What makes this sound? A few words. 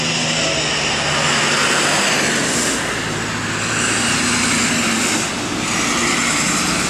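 fire engine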